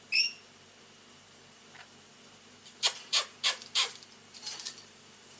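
A caged lorikeet calling: one short chirp, then about three seconds in a quick run of four harsh, raspy squawks, and a brief scratchy call just before the end.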